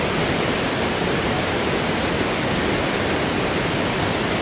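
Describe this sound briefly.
A large waterfall rushing steadily: an even, unbroken wash of falling-water noise.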